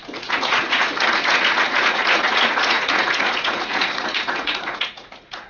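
Audience applauding, building right away and dying away about four and a half seconds in.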